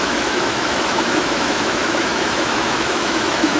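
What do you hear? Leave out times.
Shallow mountain river flowing steadily over rocks and gravel, an even rush of water.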